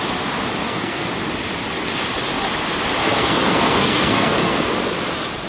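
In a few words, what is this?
ocean waves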